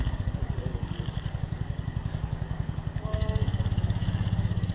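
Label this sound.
engine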